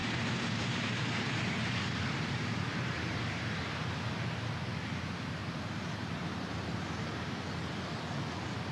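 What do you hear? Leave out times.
Jet aircraft engines.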